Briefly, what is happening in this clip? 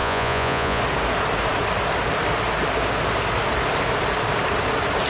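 Steady rush of the Progo river running fast over rocks, swollen with early floodwater after days of rain.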